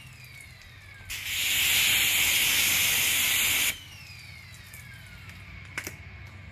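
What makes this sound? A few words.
pressure washer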